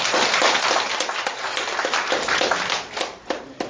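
Congregation applauding, dense clapping that thins out and stops about three and a half seconds in.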